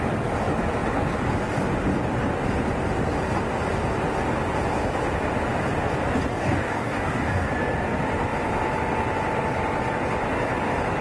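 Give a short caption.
Kintetsu 2800 series electric train running, heard inside motor car Mo 2852: a steady rumble of wheels on rail under a faint traction-motor and gear whine that slowly drifts in pitch with speed.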